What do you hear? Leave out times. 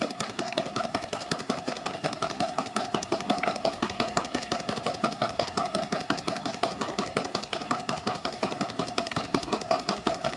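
Small self-built flame-eater (hot-air) engine running steadily, with a fast, even beat of strokes.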